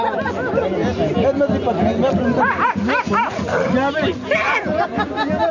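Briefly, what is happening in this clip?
Several people chatting and talking over one another, with a dog barking among the voices.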